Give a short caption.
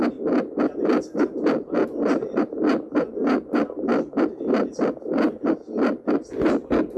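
Handheld fetal Doppler monitor playing a heartbeat through its speaker.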